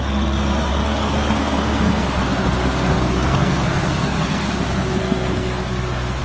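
Kubota M6040SU tractor's diesel engine running steadily, with the churning of its rotary tiller working wet paddy mud.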